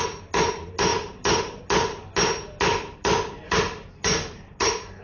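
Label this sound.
hammer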